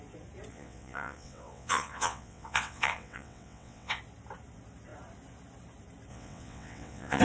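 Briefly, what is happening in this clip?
Dry fusilli pasta being poured and shaken into a glass bowl.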